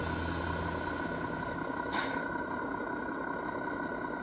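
RC truck sound module playing a recorded diesel truck idle through the model's onboard speaker. It idles steadily; the low rumble eases off about a second in, and there is one brief sharp burst about two seconds in.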